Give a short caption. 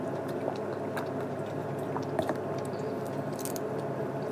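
Cooked shrimp being peeled by hand and chewed: soft crackles of shell, wet squishing and chewing, and a few sharp clicks, over a steady low background hum.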